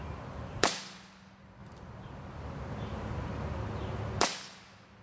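Two shots from a Heritage Arms Rough Rider .22 revolver firing .22 Short rounds, about three and a half seconds apart, each a sharp crack with a brief ringing tail.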